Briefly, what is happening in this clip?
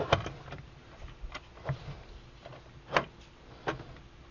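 Knocks and clicks from a Midnite Solar Kid MPPT charge controller being handled and taken off its bulkhead mount: a handful of separate sharp knocks.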